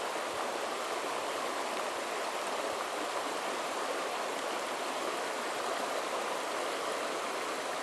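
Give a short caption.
Shallow, rocky mountain creek flowing over stones: a steady, even rush of running water.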